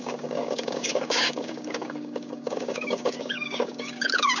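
Hand wiping down a high-gloss laminate side table with a wet cleaning cloth: rubbing and patting on the surface, with a few short squeaks near the end as the cloth drags over the slick finish.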